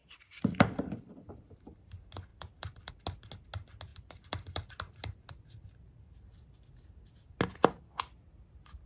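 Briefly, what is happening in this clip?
Close-up hand sounds of opening a Kinder Surprise egg.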